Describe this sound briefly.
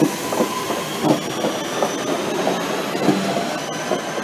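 Class 323 electric multiple unit passing at speed.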